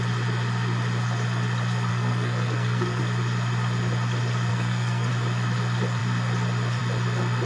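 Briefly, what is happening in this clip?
A steady low electrical hum with an even hiss over it, unchanging throughout.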